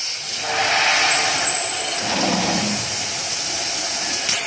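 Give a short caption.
CNC plasma torch cutting a rectangular steel tube: a loud, steady hiss from the arc and its gas jet.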